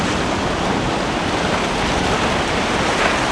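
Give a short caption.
Outboard engines of a center-console boat running at speed, a faint shifting drone under the loud rush of spray, wake and waves, with wind on the microphone.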